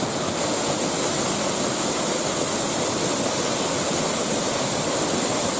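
Steady rush of a mountain waterfall pouring down a rock face and crashing into its plunge pool.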